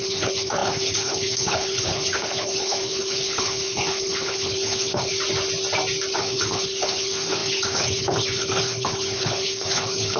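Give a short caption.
A spatula stirring thick glutinous rice flour batter in a stainless steel bowl.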